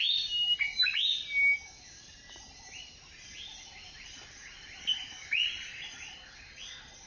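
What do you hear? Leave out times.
Many birds chirping and whistling in quick, sharply falling notes.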